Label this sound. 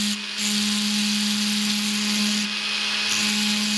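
rotary tool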